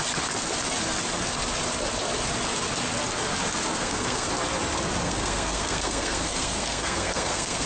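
Steady sizzling hiss of food frying on a teppanyaki hot plate, with faint scattered crackles and clicks.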